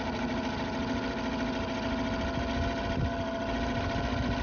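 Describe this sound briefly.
2006 Honda 8 hp four-stroke outboard idling steadily with its lower unit in a barrel of water, run to flush out salt debris.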